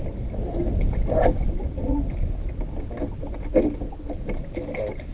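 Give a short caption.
Steady wind rumbling on the microphone over the choppy lake around the canoe. A few light knocks and clicks come through.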